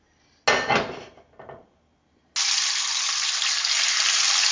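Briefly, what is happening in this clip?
Bacon strips sizzling in a hot frying pan on a gas burner.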